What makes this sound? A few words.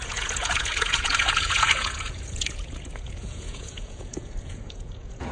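pouring water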